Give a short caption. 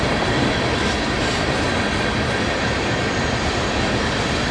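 Union Pacific coal train's hopper cars rolling past: a steady rumble of steel wheels on the rails, with a faint thin squeal from the wheels.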